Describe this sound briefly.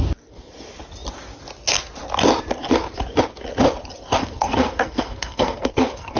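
Person eating ice cream close to the microphone: a run of crunchy bites and chewing, many short, irregular crunches.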